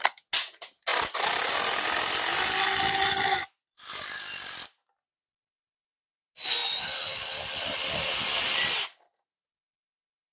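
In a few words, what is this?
power tool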